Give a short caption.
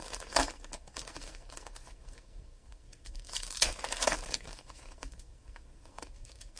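Wrappers of 2017 Panini Donruss Optic Baseball card packs crinkling and tearing as the packs are ripped open one after another, with cards shuffled in between.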